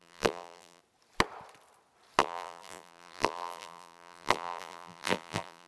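Small axe splitting dry, partly rotten firewood on a stump chopping block: sharp wooden chops about once a second, then three quicker blows near the end.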